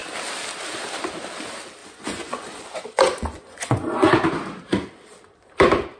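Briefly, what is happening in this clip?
Paper and plastic wrapping rustling and crinkling as a handbag is pulled from its dust bag and unwrapped from tissue paper.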